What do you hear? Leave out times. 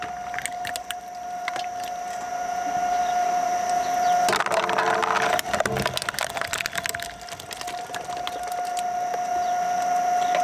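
Twin-shaft shredder's steel cutters cracking and crunching hard red plastic toy parts, in two bouts.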